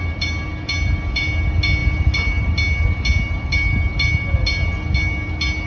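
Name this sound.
warning bell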